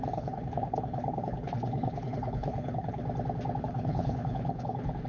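Harley-Davidson Street Glide's V-twin engine idling steadily with a quick, even pulse, running normally again once a stored security fault code has been cleared.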